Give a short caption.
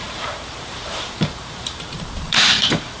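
Parkside PET25 electric nailer/stapler firing brad nails into a wooden board.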